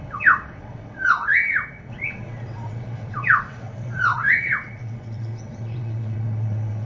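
Pied currawong calling: two bursts of gliding calls about three seconds apart, over a steady low hum.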